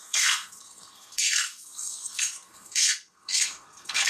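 Metal spoon stirring and scraping a poppy-seed and onion masala across an iron tawa in about six short strokes, one every half second or so, with a sharp click of the spoon against the pan about one and a half seconds in. The masala is being roasted slowly in oil on a low flame.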